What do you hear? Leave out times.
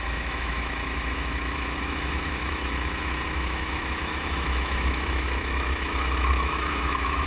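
Go-kart's small gasoline engine running under way, its pitch rising and falling with the throttle through the corners, mixed with heavy wind rumble on the camera microphone.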